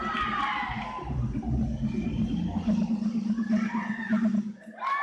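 Spectators cheering and shouting high-pitched whoops, swelling into one long loud cheer near the end as the gymnast finishes her floor routine.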